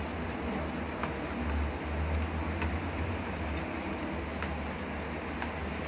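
Tint brush stirring hair-dye cream in a plastic bowl, soft scraping with a few faint taps against the bowl, over a steady low background rumble.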